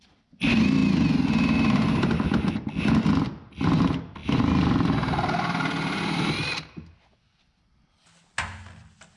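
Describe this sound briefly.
Milwaukee cordless Sawzall reciprocating saw cutting through a pickup truck's front valance. It runs in three bursts.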